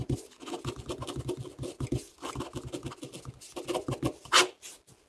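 A pen writing block capitals on graph paper: a quick run of short scratchy strokes, with a longer, louder stroke near the end and then a sharp click, the loudest sound.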